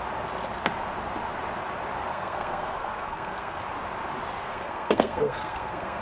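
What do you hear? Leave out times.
Steady background hiss.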